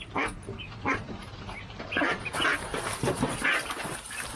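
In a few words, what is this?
duck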